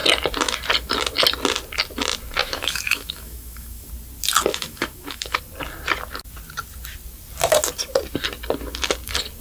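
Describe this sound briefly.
A child biting and chewing a candied macaron: the hard sugar-glaze shell cracks and crunches in quick irregular clicks, with brief pauses between bites.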